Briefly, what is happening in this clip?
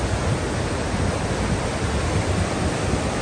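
Whitewater mountain creek rushing and cascading over boulders and logs: a steady, loud rush of water.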